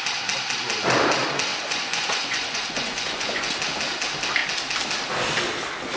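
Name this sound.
footsteps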